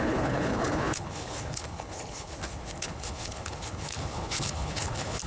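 A muffled, wavering background sound stops abruptly just over half a second in. After it come scattered sharp clicks and light rustles from hands working a thin cane strip, the thong for a friction-fire saw.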